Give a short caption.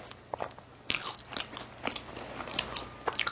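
A person eating: chewing, with wet lip smacks and finger licking, heard as many short, sharp mouth clicks.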